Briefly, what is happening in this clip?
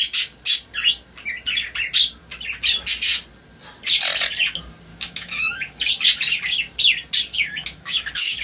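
Small pet parrots chirping and squawking: a rapid, continual string of short, high calls.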